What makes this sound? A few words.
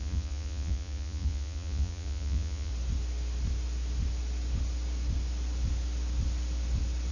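electrical hum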